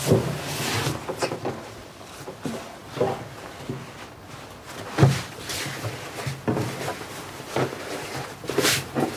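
A large white cloth sheet being folded and smoothed by hand on a wooden table: irregular rustles and swishes of fabric, with a few soft knocks as it is pressed onto the table.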